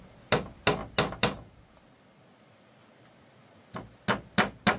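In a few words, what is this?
hammer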